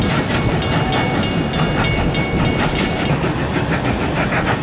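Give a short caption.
A level crossing bell rings steadily.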